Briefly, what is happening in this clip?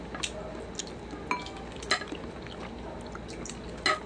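A black plastic ladle and spoons clinking against a glass baking dish and glass bowls as broth is ladled out: a series of sharp, irregular clinks, several ringing briefly.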